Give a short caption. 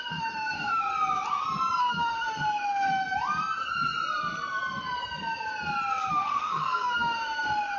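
A vehicle siren sounding a repeating wail.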